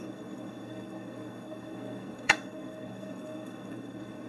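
A metal fork clinks once, sharply, against a glass baking dish about halfway through, with a fainter tick near the start. Under it runs a steady low hum.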